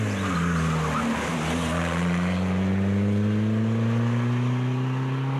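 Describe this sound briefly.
Škoda Octavia TDI rally car's diesel engine driven hard on a tarmac stage, its pitch falling on lifts and gear changes and climbing again as it accelerates, over several edited passes.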